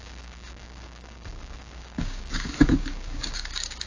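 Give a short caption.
A trading-card pack being handled and torn open.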